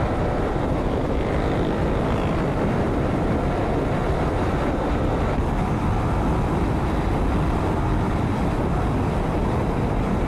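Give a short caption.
Steady rush of wind on the microphone with road and engine noise from a motorcycle being ridden at speed.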